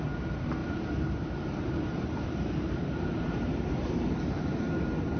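PCC streetcar rolling slowly past at close range: a steady low rumble with a thin, steady high whine over it, growing slightly louder toward the end.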